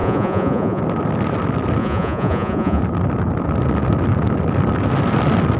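Wind buffeting the microphone while riding pillion on a moving motorcycle, over the bike's running noise, with a steady high whine throughout.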